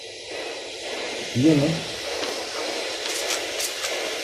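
A 2600-watt steam iron at maximum heat hissing steadily as it starts to push out steam and water, with a few faint high crackles about three seconds in. The steam shows that it is heating again after the cold solder joints on its circuit board were resoldered.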